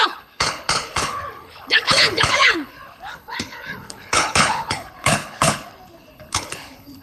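Paintball markers firing: about a dozen irregular sharp pops, some in quick pairs, with distant shouting from players in between.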